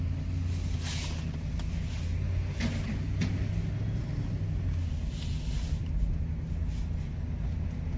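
Car engine and road noise heard from inside the cabin while driving slowly: a steady low hum, with several brief hissy swishes along the way.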